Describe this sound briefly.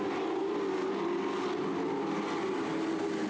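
Engines of a field of dirt-track stock trucks running hard under racing, a loud steady drone whose pitch wavers a little as they lap.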